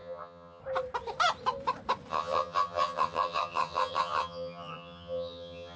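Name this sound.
chicken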